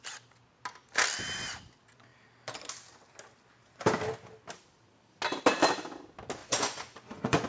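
A cordless power driver runs briefly, about half a second, backing out a bolt on an aluminium transmission case. It is followed by a series of sharp metal clanks and clinks as parts and tools are handled on the steel bench.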